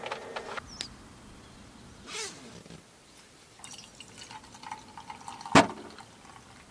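A few small handling sounds in a small space, with one sharp knock about two-thirds of the way through, the loudest sound.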